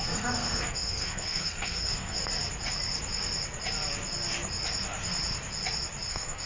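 Insects chirping faintly: an even, pulsed high chirp about two or three times a second over a steady, higher continuous trill.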